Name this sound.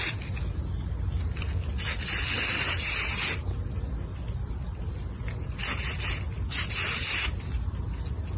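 spray can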